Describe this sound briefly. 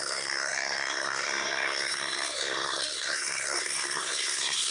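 Diesel tractor engine running steadily under heavy load while pulling two disc harrows through the soil.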